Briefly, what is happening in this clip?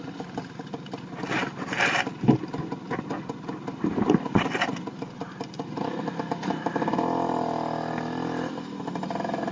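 Motor scooter engine running and revving up and down while riding a rough dirt trail.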